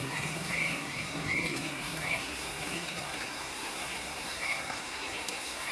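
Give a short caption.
Night ambience of frogs calling in a chorus of short, rapid chirping croaks, with a faint high pulsing hum above them.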